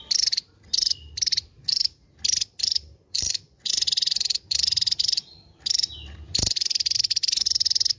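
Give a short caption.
A small caged songbird calling.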